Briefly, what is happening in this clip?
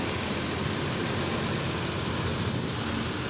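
Intercity coach bus engine running as the bus pulls away and drives off, a steady low rumble that fades a little as it moves away.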